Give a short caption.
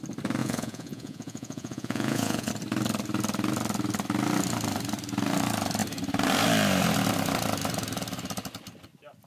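Honda XR400R dirt bike's air-cooled four-stroke single-cylinder engine being ridden.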